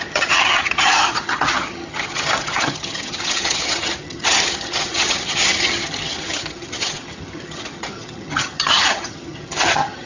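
A cardboard knife box and its packing being handled: irregular rustling and crinkling as the tray slides out of its sleeve and the knife is unwrapped, then two short separate sounds near the end.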